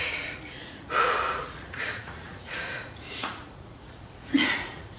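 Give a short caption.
A woman breathing hard during a climber and tricep push-up exercise.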